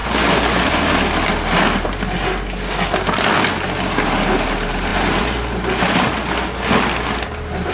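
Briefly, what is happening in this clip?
Shelled walnut kernels poured from a sack into a steel hopper: a dry rattling and crackling that comes in repeated surges as the sack is tipped and shaken. A faint steady machine hum runs beneath.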